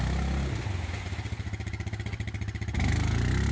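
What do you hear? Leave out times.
Yamaha Kodiak 700 ATV's single-cylinder engine revved hard in several long bursts, dropping back between them, as the wheels spin while it sits stuck in deep mud.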